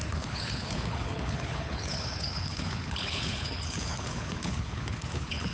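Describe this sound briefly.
Several basketballs being dribbled at once on a hardwood gym floor, a quick irregular run of overlapping bounces, with short high squeaks of sneakers on the floor now and then.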